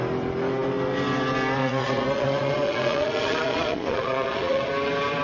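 Car engine accelerating hard, its pitch climbing steadily. About four seconds in there is a brief dip, as at a gear change, and then it climbs again.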